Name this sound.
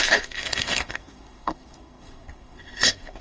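snack wrapper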